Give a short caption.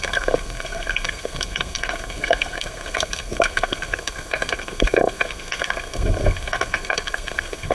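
Underwater crackle of dense, irregular clicks and pops, with a few louder knocks, picked up by a submerged camera.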